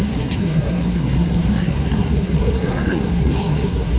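Steady low rumble inside an airliner cabin as the plane moves, from its engines and the aircraft rolling. There is a single light click about half a second in.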